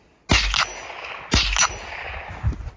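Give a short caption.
Rifle gunfire.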